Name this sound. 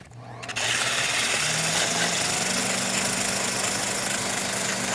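lathe sanding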